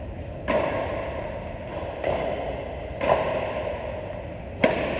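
Badminton rackets striking a shuttlecock in a rally: four sharp hits roughly one to one and a half seconds apart, each echoing briefly in a large hall.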